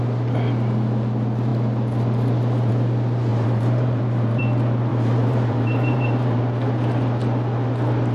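Steady low machine hum under a constant rushing noise, with a few faint short high chirps about halfway through.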